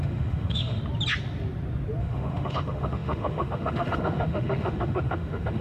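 An animal giving a rapid run of clucking calls, about five a second, starting about two and a half seconds in and lasting a few seconds. Two short, high, falling squeaks come before it, and a steady low rumble runs underneath.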